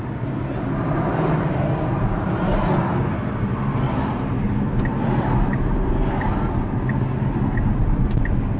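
Inside the cabin of a moving Tesla Model S Performance: steady low road and tyre noise with no engine sound. From about four seconds in, a turn-signal indicator ticks evenly, roughly three ticks every two seconds, and there is one sharp click near the end.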